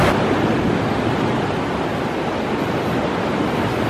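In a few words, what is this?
ocean waves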